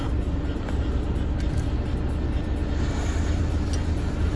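A car engine working as an SUV drives through deep snow, heard as a steady low rumble.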